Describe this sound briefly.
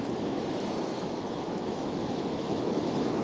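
Surf breaking on a sandy beach.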